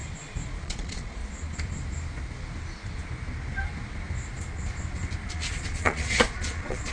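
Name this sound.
pipe fittings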